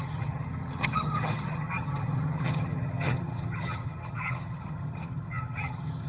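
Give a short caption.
A dog barking and yipping over and over in short calls.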